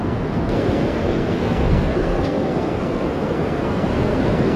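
Surf breaking and washing up over the sand, a steady rushing, with wind buffeting the microphone.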